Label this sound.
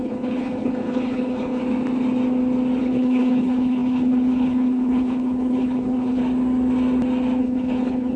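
power tool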